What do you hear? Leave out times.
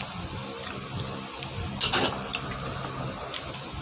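Green mussel shells clicking and clinking against one another and against a stainless steel bowl as they are picked out and pried open by hand. The sharp clicks come scattered and irregular, over a steady low hum.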